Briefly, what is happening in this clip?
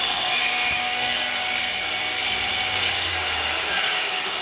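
Table saw running and cutting through plywood.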